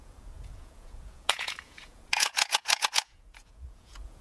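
Sharp metallic clicks from handling an unloaded Century Arms NAK9-X 9mm AK pistol: two clicks about one and a half seconds in, then a quick run of about seven in under a second.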